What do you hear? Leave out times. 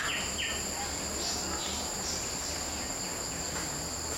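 Steady high-pitched drone of insects running throughout.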